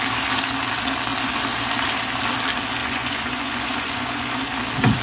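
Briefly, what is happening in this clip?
Shrimp cooking in a thick tomato sauce in a pan, sizzling and bubbling steadily.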